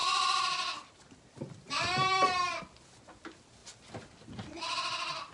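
Zwartbles lambs bleating: three wavering calls, each about a second long, the middle one the loudest.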